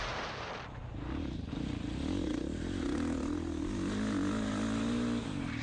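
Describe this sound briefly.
Dirt bike engine heard from the rider's helmet.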